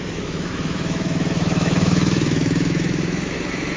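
Low engine drone of vehicles passing close by: a small box truck and then a Scania K360IB coach's diesel engine. It swells to its loudest about two seconds in and eases off slightly.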